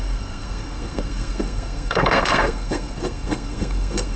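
Small metal clicks and scraping as long steel screws are worked out of the frame of a 1917 Monroe mechanical calculator and handled, with a short cluster of rattling clicks about two seconds in as the loudest part.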